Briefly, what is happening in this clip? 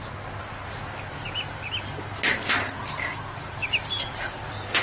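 Duckling peeping in short, high calls scattered through, over a steady low hum.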